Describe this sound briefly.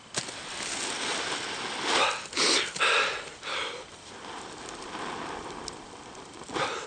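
A person blowing repeated long, breathy puffs into a smouldering tinder bundle to bring a friction-fire coal up to flame.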